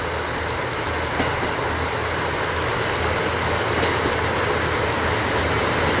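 Diesel train approaching on the line, its engine hum and wheel noise growing slowly louder, with faint clicks over the rails.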